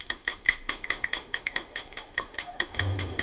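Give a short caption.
A metal fork beating raw eggs in a glazed ceramic bowl.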